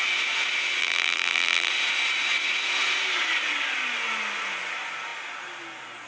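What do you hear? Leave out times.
Shop-Vac wet/dry vacuum running steadily with a high whine, drawing air through a vacuum-forming platen box.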